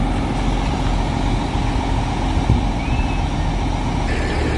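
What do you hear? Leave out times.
Scania G tractor unit's diesel engine idling with a steady low drone.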